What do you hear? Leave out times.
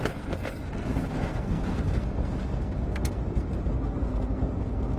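A car driving on a dirt track, its engine running steadily with the engine note rising and falling.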